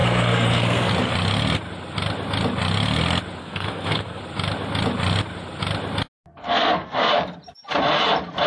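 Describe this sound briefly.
Engine running steadily with a low drone.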